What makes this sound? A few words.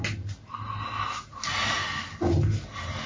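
shaving brush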